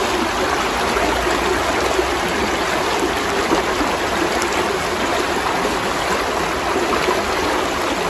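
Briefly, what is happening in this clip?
Small stony woodland stream flowing fast over rocks and riffles: a steady rush of running water.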